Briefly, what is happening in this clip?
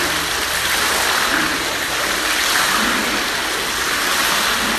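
Fountain jets spraying and splashing back into a round tank of water: a steady rush of falling water.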